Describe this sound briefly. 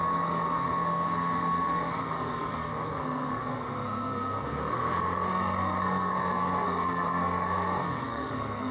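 Yamaha Grizzly 550 quad's single-cylinder four-stroke engine running under way at steady road speed.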